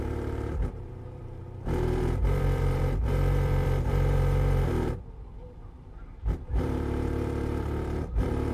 Sound effects > Vehicles
The annoying sound of a giant SUV vehicle driving nearby, rattling your vehicle apart with the ridiculously low-end bass blasting through their in-car stereo system.